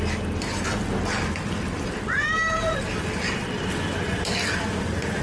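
A cat meows once, a short call that rises then falls, about two seconds in. Under it a spatula scrapes and taps in a frying pan as sauce is stirred.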